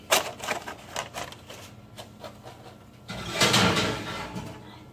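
Kitchen handling noises as a foil-covered cast iron pan goes into the oven: a few light clicks and knocks, then a louder rushing rustle about three and a half seconds in.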